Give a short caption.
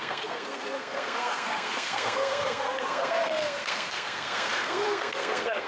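Rink ambience at an ice hockey game: many short shouts and calls from spectators and players over a steady hiss of skates on ice.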